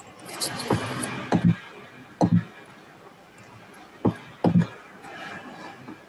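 Computer mouse buttons clicking: four or five separate clicks, most heard as a quick press-and-release pair, with a brief soft rustle about a second in.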